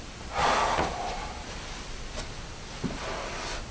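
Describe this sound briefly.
A person moving about a small room.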